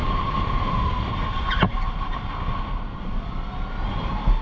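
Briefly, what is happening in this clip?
Electric go-kart's motor whining while it laps, a steady high whine with fainter tones that rise and fall as the kart speeds up and slows, over wind buffeting on the microphone.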